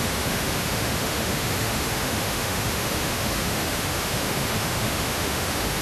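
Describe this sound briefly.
Waterfall rushing: a steady, even noise that does not change in level.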